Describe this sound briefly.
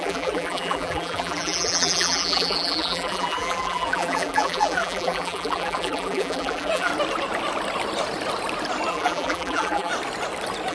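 Stream water running steadily.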